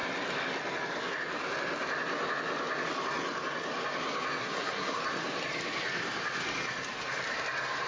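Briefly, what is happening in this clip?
O gauge three-rail model train running along the track, heard from on board: a steady rumble of wheels on rail with a faint steady whine.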